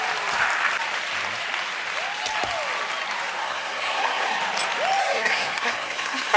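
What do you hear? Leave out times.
Studio audience applauding and cheering.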